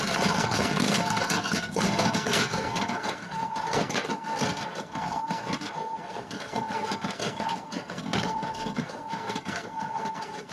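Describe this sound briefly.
Casdon Washmatic toy washing machine running: its small battery motor turns the plastic drum with a steady whirr while a toy car tumbles and rattles inside.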